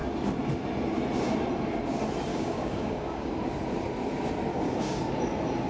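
Stockholm Metro C14 train running through a tunnel, heard from inside the car: a steady, even rumble of wheels on the rails and car noise.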